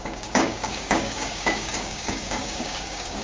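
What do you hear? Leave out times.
Peanuts, coconut pieces and green chillies sizzling in hot oil in a metal kadhai, with a metal spatula scraping and clinking against the pan as they are stirred.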